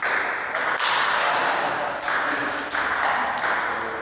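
Table tennis rally: a celluloid ball clicking sharply off the bats and the table, about half a dozen hits spaced roughly half a second to a second apart, the loudest about a second in.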